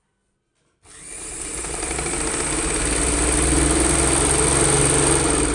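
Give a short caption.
Small domestic sewing machine stitching a seam through fabric.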